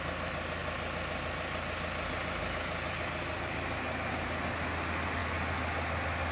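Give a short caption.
Kubota M5091 tractor's four-cylinder diesel engine idling steadily.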